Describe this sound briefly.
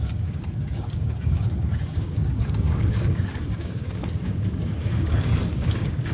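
Steady low rumble of a passenger van's engine and tyres on the road, heard from inside the moving cabin.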